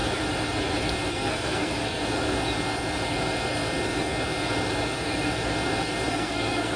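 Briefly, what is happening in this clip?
Airliner jet engines running steadily, heard inside the passenger cabin as an even, unchanging rush with a low hum.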